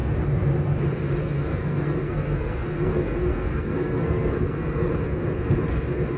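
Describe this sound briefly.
Steady road noise inside a moving car at cruising speed: a constant low rumble of engine and tyres on the paved road.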